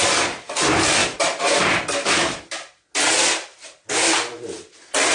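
Steel shovel scraping across the ground and through wet concrete mix, about six separate rasping strokes with short pauses between them, as the last of the spilled concrete is scooped up.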